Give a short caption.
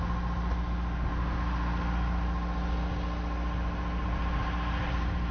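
Concrete pump truck's engine running steadily, its pitch stepping up and down as it pumps against a plugged hose line.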